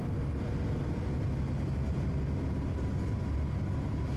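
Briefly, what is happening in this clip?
Inside the cabin of an Orion VII third-generation CNG transit bus under way: a steady low engine and drivetrain drone with road noise, and a faint whine that comes and goes.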